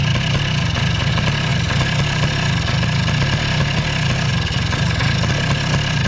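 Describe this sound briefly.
Polaris Sportsman 90's 90cc two-stroke engine idling steadily, running on its cleaned and re-installed original Mikuni carburetor.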